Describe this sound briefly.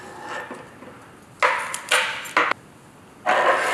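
Steel gearbox parts being handled: gears and synchro hubs clink and slide against the shaft and the steel table.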